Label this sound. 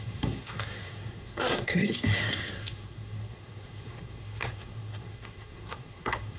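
screwdriver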